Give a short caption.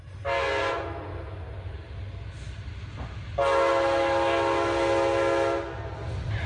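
Amtrak Auto Train locomotive horn sounding several short blasts.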